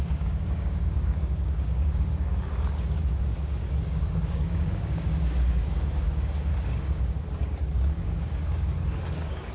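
Off-road 4x4 engine running at low speed, a steady low rumble while crawling down a rocky trail.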